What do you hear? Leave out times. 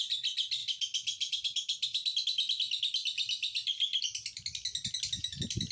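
Male lovebird's long, unbroken 'ngekek' chatter.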